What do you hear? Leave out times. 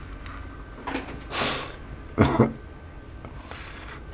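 A few short, separate breaths and muffled mouth noises from a man while a capuchin monkey's fingers probe his mouth.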